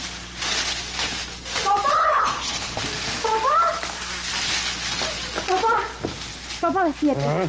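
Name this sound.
rustling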